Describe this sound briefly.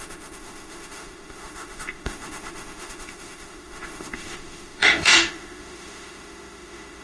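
Coloured pencil scratching lightly on drawing paper as cream colour is shaded in with small strokes.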